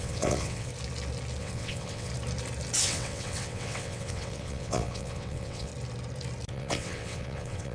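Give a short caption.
Liquid in a stainless steel pan sizzling steadily and dying down as the pan cools after the heat is turned off, over a steady low hum. About eight short knocks and scrapes of a ladle against the pan as food is scooped out.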